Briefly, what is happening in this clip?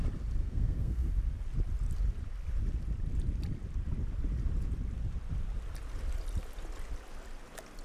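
Wind buffeting the microphone in gusts, a heavy low rumble, over small sea waves washing against shoreline rocks.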